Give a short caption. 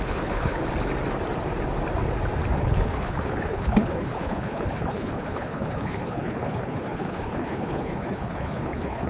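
Shallow river rushing steadily over stones.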